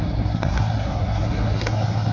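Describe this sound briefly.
Drag car engine idling with a heavy, steady low rumble after a burnout at the starting line.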